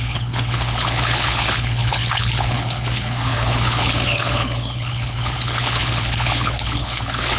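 Muddy water trickling and sloshing as hands pull clumps of water hyacinth out of a shallow pond, with scattered small splashes and clicks over a steady low hum.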